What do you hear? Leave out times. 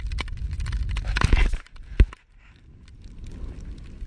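Wind rumbling on the microphone of a GoPro carried by a moving skier, with scattered clicks, knocks and scrapes from handling and ski gear.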